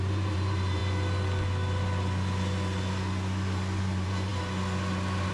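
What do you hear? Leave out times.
Bobcat MT100 mini skid steer's engine running steadily under throttle.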